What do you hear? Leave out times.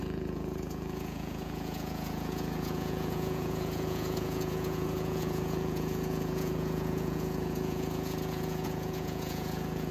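Kirloskar 12 HP mini combine harvester running steadily under load, its diesel engine and threshing gear going together as it cuts and threshes a dry crop.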